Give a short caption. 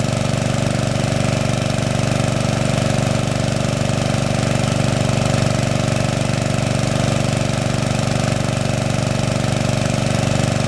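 Small engine-driven water pump running steadily at working speed, pumping water out of a pond.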